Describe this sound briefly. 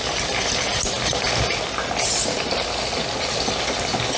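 Zucchini slices frying in oil with a steady sizzle, while a wire whisk stirs béchamel sauce in a steel saucepan. A few sharp clicks of the whisk against the pot.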